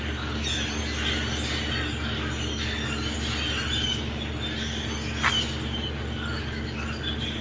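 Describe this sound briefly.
A large flock of blackbirds calling from the treetops: many small chirps and chatters overlapping continuously.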